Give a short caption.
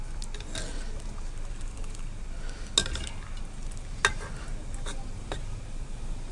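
Long metal ladle stirring and scooping through hot broth in a metal pot, as boiled chicken is fished out of the water. It makes swishing noises and sharp clinks against the pot several times.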